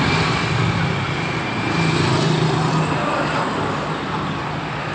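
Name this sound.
road traffic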